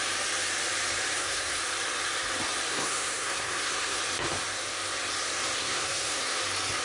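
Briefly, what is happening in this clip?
Ground beef with onion and garlic sizzling steadily as it fries in a stainless steel pot, stirred with a wooden spatula that knocks sharply against the pot a few times.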